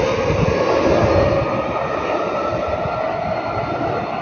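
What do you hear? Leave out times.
JR Yamanote Line E235-series electric train pulling away and accelerating. Its inverter-driven motor whine climbs steadily in pitch over the rumble of wheels on rail.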